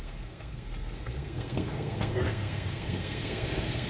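Cabin noise of a car driving on a wet road: a steady low rumble from the engine and tyres, heard from inside the car. A faint, brief voice about two seconds in.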